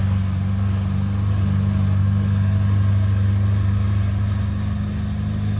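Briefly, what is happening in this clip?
1950 Farmall Cub's four-cylinder flathead engine running steadily as the freshly restored tractor is driven.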